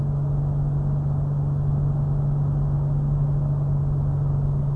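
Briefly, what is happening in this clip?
Steady in-cabin drone of a Toyota FJ Cruiser driving at about 45 mph: engine and tyre noise with a strong, even low hum that does not change.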